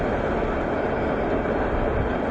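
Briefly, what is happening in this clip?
Bucket-wheel excavator at work, its wheel turning and digging into an iron ore pile.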